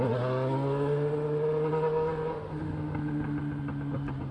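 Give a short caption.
Yamaha XJ6 600 cc inline-four with a straight-through 4-into-1 exhaust, heard from on the bike, accelerating hard: the pitch climbs in several pulls and drops back at each gear change, with stretches of steady cruising between the pulls.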